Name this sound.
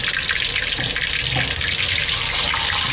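frying fish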